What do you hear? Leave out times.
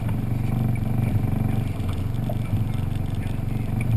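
Outboard motor of a 20-foot skiff running steadily at low speed, with a few sharp knocks.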